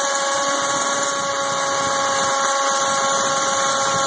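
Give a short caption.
Electric drill boring into the brick wall at the edge of a metal wall vent cap.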